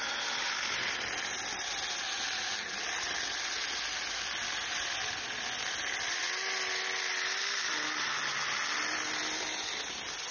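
Saker 20V cordless mini electric chainsaw running steadily as its chain cuts through a 4-inch plum tree limb, a continuous high-pitched motor whine and rasp of chain through wood.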